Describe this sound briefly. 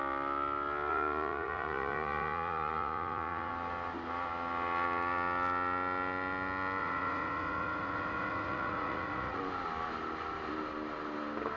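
Motorcycle engine heard from the riding bike, under way.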